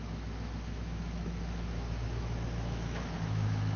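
Maserati Quattroporte's 4.2-litre V8 idling steadily at running temperature, with an engine-flush additive circulating in the oil. It grows a little louder about three seconds in.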